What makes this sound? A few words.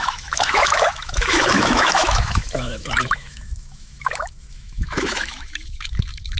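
water splashing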